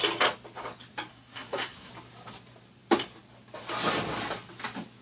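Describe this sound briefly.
Irregular scraping and rustling of things being handled.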